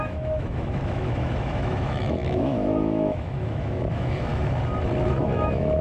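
Motocross bike engine revving hard at race pace, its pitch climbing and dropping as it revs up and shifts, with other dirt bikes' engines running close by. The sound is taken on board the bike, so the engine is loud and close.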